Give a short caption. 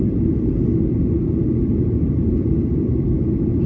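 Steady cabin noise inside a Boeing 737-800 in flight, heard at a window seat over the wing: its CFM56-7B turbofan engines and the airflow make an unbroken low noise, with a faint steady high tone above it.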